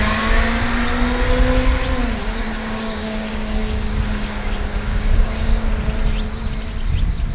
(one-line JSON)
{"title": "北河村活動中心, Gongguan Township - Small settlements in the mountains", "date": "2017-09-24 16:36:00", "description": "Small settlements in the mountains, traffic sound, The sound of birds, The dog sound came from afar, Binaural recordings, Sony PCM D100+ Soundman OKM II", "latitude": "24.54", "longitude": "120.86", "altitude": "76", "timezone": "Asia/Taipei"}